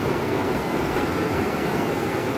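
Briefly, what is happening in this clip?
Steady rushing of sea surf and wind, with wind buffeting the microphone.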